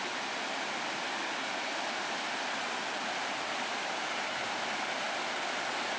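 Shallow rocky stream rushing and splashing over boulders, a steady even rush of water.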